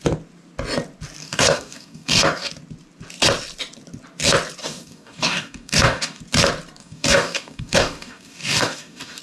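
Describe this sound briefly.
Kitchen knife chopping an onion into small wedges on a plastic cutting board.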